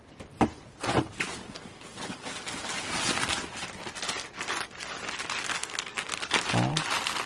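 Clear plastic retail packaging of a pair of wristbands crinkling as it is handled, a dense run of irregular crackles that starts about half a second in and stops near the end.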